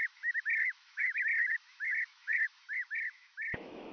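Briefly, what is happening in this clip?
European bee-eaters calling.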